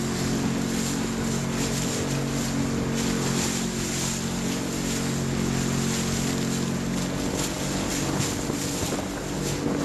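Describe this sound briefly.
Motorboat engine running at a steady hum, under heavy wind rumble on the microphone and the rush of water and spray.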